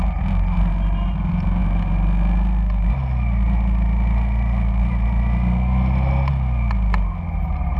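Honda Shadow cruiser's V-twin engine running under way in traffic, heard from the bike itself. It pulls harder a little over a third of the way in, its note rising slowly, then eases off near the end, over the steady noise of surrounding motorbike traffic and wind.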